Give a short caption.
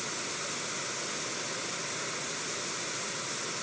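River rapids rushing steadily over rocks: a constant, even hiss of white water.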